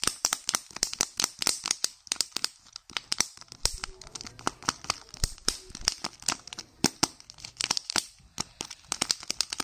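Thin plastic wrapper on a candy egg being crinkled and torn by fingers: a dense run of sharp crackles, with a louder tearing stretch about three and a half to five and a half seconds in.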